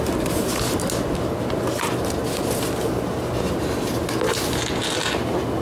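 Notebooks being handled by hand: a couple of light clicks and knocks, about two seconds in and again past the middle, and a short rustle of paper and covers as a hardcover notebook is pulled from a stack.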